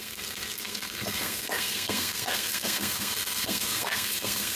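Onions and tempering sizzling in hot oil in a kadai, with a spatula scraping and knocking against the pan as they are stirred, the knocks starting about a second in.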